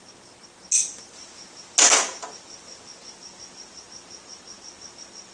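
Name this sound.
ticking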